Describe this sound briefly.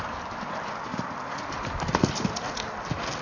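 A horse's hoofbeats as it canters over a sand arena under a rider.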